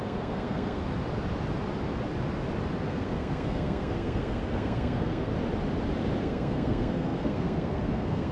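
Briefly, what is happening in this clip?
Ocean surf washing onto a beach: a steady rush of waves that swells and eases gently in loudness.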